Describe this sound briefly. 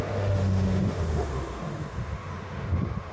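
Heavy construction-equipment diesel engine revving up and working hard under load, holding a steady high pitch.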